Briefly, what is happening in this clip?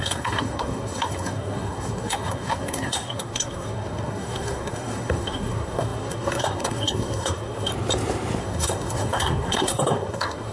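Irregular metallic clinks and knocks as a steel engine mount bracket plate, with its bolts set in it, is handled and worked into place against the engine.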